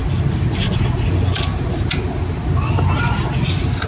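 Kitchen knife slicing raw tuna on a plastic cutting board, faint, with two light ticks of the blade against the board about one and a half and two seconds in, over a low steady hum.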